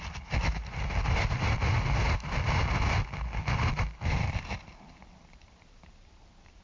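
Wind gusting over the microphone: an irregular rumbling buffet for about five seconds, then dropping away to a faint hiss.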